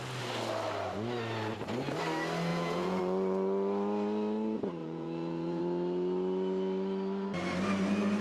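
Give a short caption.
Opel Adam rally car engine revving hard through its gears, the pitch climbing and falling again and again as it brakes and accelerates through bends; the sound breaks off and resumes several times.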